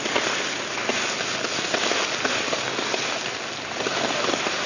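Open fire burning around the bases of plastic 275-gallon IBC totes, crackling steadily with many small sharp pops.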